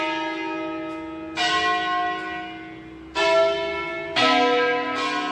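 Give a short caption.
Church bells from a five-bell peal in B, swung mouth-up in the belfry and rung in concert. About ten single strokes come at an uneven, unhurried pace on bells of different pitch, each ringing out and fading before the next.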